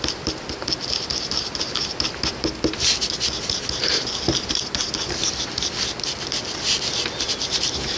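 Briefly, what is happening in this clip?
A metal needle tool stirring liquid polymer clay and acrylic paint in a small plastic tray: quick, irregular light clicks and scrapes against the plastic.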